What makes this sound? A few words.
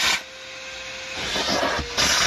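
steam cleaner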